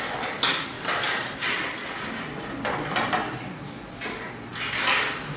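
Parts of a toy birdcage being handled and fitted together: a run of irregular scraping rattles and clicks, loudest right at the start and again about four and a half seconds in.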